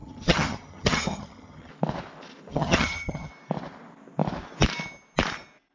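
Scoped AR-style rifle firing a string of about eight shots at steel plates, with the steel ringing briefly after several of the hits.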